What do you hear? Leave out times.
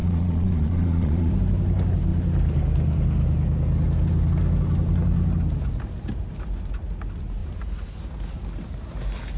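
Toyota Land Cruiser 100's V8 engine heard from inside the cabin while driving a dirt track.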